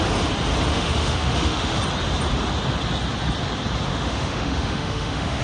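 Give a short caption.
CN freight train rolling slowly past, a steady, even rolling noise of the train on the rails.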